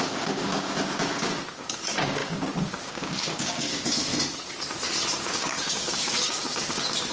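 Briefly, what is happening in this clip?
Pots of soup bubbling at a steady boil, with a fork clinking and scraping against the pot as the boiled tomatoes and onions are fished out.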